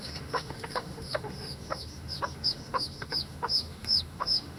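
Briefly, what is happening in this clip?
Newborn chicks peeping.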